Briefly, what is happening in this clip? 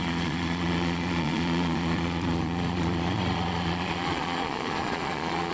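Kubota BX2230 compact tractor's D902 three-cylinder diesel running steadily under load as it drives across the lawn mowing with its belly mower deck.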